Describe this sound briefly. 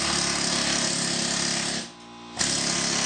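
Harbor Freight medium-barrel pneumatic air hammer with an angled scaling chisel, hammering rapidly as it chips plaster off a concrete-block wall.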